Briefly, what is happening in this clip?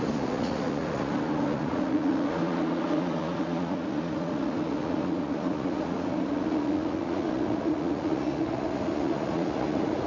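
PKP class EP08 electric locomotive pulling a passenger train away from an underground platform.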